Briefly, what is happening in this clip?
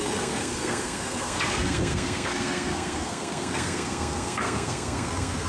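Automatic car-wash tunnel running: water jets spraying and rotating cloth wrap and rocker brushes slapping over a car. A few sharp knocks and a slow rising whine come early.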